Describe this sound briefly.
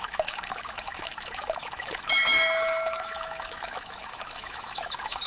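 A thin stream of water pouring from a miniature hand pump's outlet pipe and splashing into a small model pond.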